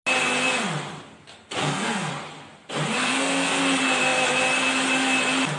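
Electric countertop blender blending celery juice, run in three bursts, the last and longest about three seconds. The motor's pitch sags and climbs back as it chews through the celery, then holds steady before it cuts off. A short click follows near the end.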